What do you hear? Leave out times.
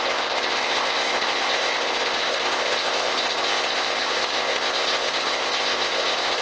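Vertical mill's face mill taking a dry cut across the 45-degree dovetail face of a cast iron straight edge casting.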